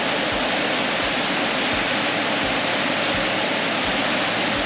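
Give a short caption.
Muddy, rain-swollen river rushing over rock ledges in rapids close by, a steady loud rush of water.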